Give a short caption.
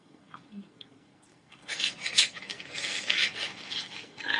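Close-miked eating sounds: boiled crawfish shells cracking and peeling by hand, with wet chewing and a few sharp clicks.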